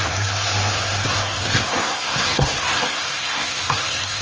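Chicken and vegetables sizzling in a frying pan on high heat while a spatula stirs them, with a few short knocks of the spatula against the pan, the loudest about halfway through, over a steady low hum.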